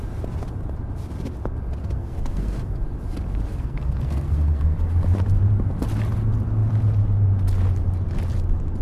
East Village, Calgary, AB, Canada - What's the story?
“This is my Village” explores narratives associated with sites and processes of uneven spatial development in the East Village and environs. The recorded conversations consider the historical and future potential of the site, in relation to the larger development of the East Village in the city.